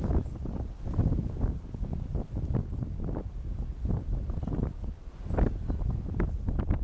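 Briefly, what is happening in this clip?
Wind buffeting the camera microphone.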